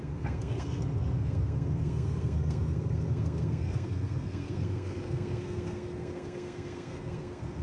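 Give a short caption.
Car driving on a wet road, heard from inside the cabin.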